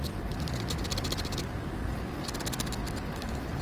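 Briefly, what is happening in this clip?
Ink pen nib scratching on paper in bursts of quick short hatching strokes, over a faint low hum.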